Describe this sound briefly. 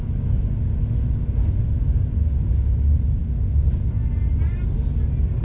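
Steady low rumble and hum of an executive-class passenger train heard from inside the carriage as it runs, with faint voices now and then.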